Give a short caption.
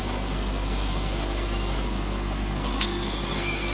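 Motorboat engine running at a steady drone under way.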